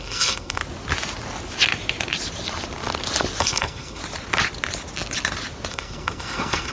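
Pages of a glossy photo book turned by hand: soft, scattered paper swishes, with two sharp taps about halfway through and near the end.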